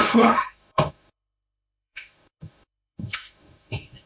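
A man clearing his throat: two short rasps in quick succession, then a fainter one about a second later.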